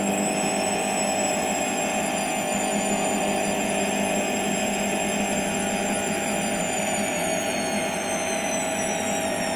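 Hotpoint Aquarius WML540G washing machine spinning. The motor's high whine stops climbing right at the start as the drum reaches speed, holds steady, then sinks slightly in pitch over the last few seconds, over a constant mechanical hum.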